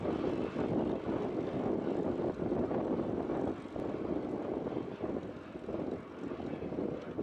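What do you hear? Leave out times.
A Yakovlev Yak-9U fighter's V12 piston engine and propeller running at low ground power as the aircraft taxis.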